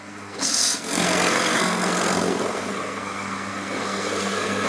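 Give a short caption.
Drill press boring holes in solid walnut, with a shop vacuum pulling the chips through a hose at the bit.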